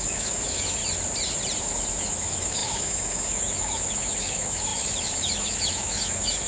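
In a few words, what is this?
birds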